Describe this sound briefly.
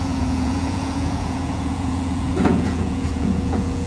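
JCB long-reach crawler excavator's diesel engine running steadily, with a higher whine that comes and goes as the arm and bucket are worked. There are a few sharp clanks.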